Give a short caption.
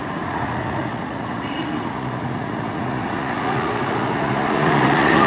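1968 Dodge Coronet R/T's 440 Magnum V8 running as the car drives past at low speed.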